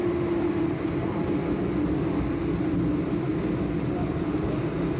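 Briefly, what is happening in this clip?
Inside an MTR M-Train, a Metro-Cammell electric multiple unit, in motion: a steady rumble of wheels on rail and running gear.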